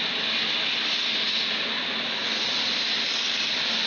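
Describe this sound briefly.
Nissan Patrol's wheel spinning on the lift, driven by the running engine, with a steady whirring hiss from the hub and a low steady hum under it. The hub noise is the one being traced to a worn wheel hub bearing that is due for replacement.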